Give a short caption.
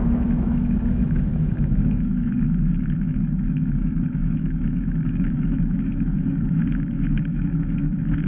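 Steady rolling rumble of a mountain bike ride heard through a bike- or helmet-mounted action camera: tyres on asphalt with a constant hum, and a few faint clicks and rattles.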